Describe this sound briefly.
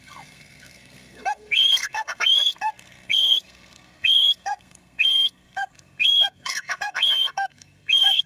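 Grey francolin calling loudly.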